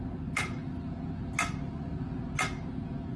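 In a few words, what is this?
metronome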